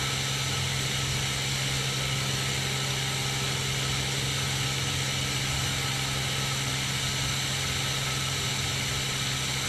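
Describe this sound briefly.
Cirrus SR22's six-cylinder piston engine and propeller running steadily in flight, a constant low drone with a strong rush of wind over it.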